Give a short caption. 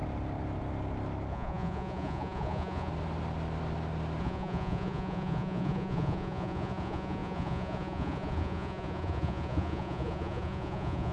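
Royal Enfield Himalayan's 411 cc single-cylinder engine running steadily under way.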